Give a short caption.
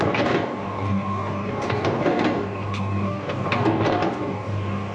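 Electric dough mixer kneading bun dough.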